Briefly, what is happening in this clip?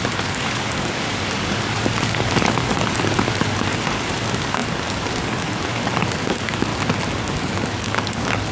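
Steady rain pattering on a surface, with many separate drops ticking through it.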